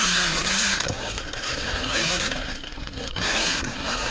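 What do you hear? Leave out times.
Small two-stroke dirt bike engine (an 85) being ridden, revving up and down over and over.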